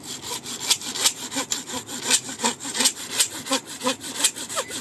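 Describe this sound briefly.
Hand saw cutting through a log in quick, regular back-and-forth strokes, with a couple of short pauses.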